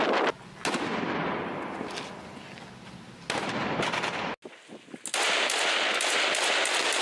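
Gunfire: a few separate loud shots with long echoing tails, a brief break, then from about five seconds in a dense stretch of rapid shots.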